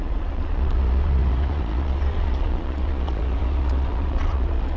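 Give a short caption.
Wind buffeting a camera microphone held out of a moving car's open window, with the car's engine and tyre noise on the road underneath.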